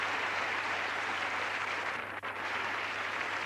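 Large theatre audience applauding, a dense, steady clatter of many hands clapping, with a momentary gap about halfway through.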